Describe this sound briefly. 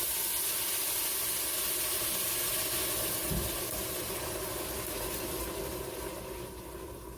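Beer poured into a hot pan of browned bacon, onion and garlic.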